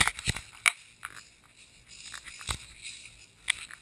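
Irregular crunching and crackling of footsteps and brush rubbing against a body-worn camera while walking through dense vegetation, with a cluster of sharp cracks in the first second and single louder ones later.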